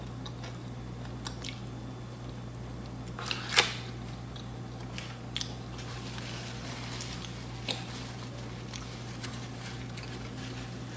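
A person chewing a bite of fried-fish taco close to the microphone, with a few scattered short mouth clicks, the loudest about three and a half seconds in. A steady low hum runs underneath.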